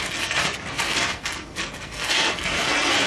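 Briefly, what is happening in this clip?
Rustling and crinkling of a garment being handled and unfolded, in several irregular bursts.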